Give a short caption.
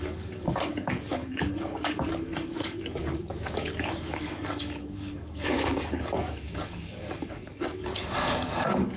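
Close chewing and lip-smacking of people eating mutton curry and rice by hand, with many short wet clicks and crunches.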